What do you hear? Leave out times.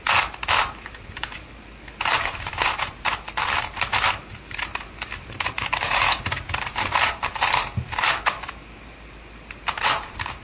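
Plastic layers of a Crazy 3x3 Plus Mars puzzle cube being turned by hand: quick clacking in bursts of several turns, with short pauses between bursts.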